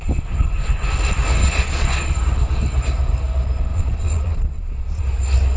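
Canadian National freight train running by with a steady low rumble.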